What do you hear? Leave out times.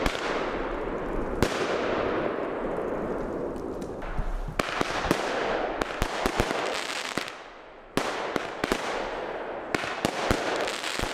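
Consumer fireworks batteries (compound cakes) firing a continuous barrage: sharp bangs in quick succession over a steady rushing noise.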